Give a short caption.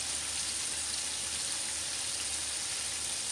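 Coated chicken thigh pieces (karaage) deep-frying in hot oil in a frying pan over fairly high heat: a steady, even sizzle.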